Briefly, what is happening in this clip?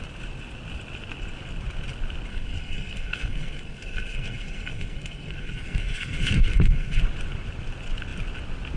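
Mountain bike riding over a dirt singletrack trail.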